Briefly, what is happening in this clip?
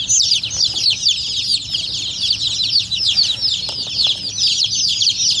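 A brood of Amberlink chicks peeping nonstop, a dense chorus of short, high, falling cheeps.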